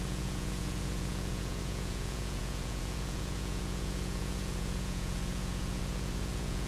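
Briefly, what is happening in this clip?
Steady hiss and static from an old VHS tape's soundtrack with nothing recorded on it, over a steady low hum and a faint thin tone.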